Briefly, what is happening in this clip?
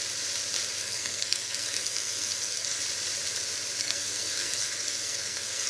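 Marinated piece of meat searing in a hot black steel pan: a steady frying sizzle with occasional sharp pops.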